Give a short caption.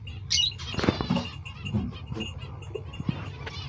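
Finches in a colony aviary.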